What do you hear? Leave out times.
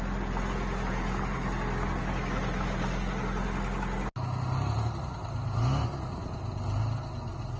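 Small Komatsu D20P bulldozer's diesel engine running steadily.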